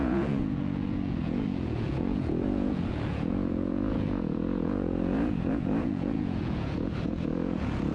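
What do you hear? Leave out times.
Enduro dirt bike engine being ridden hard off-road, its revs rising and falling continuously with throttle and gear changes.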